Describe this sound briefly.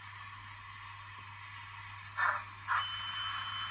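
Hornby W1 model steam locomotive hissing over a steady background hiss.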